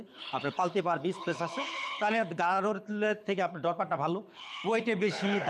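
Sheep bleating in the pen, with a man talking over them.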